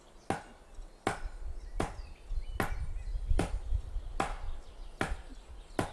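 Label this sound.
wood chopping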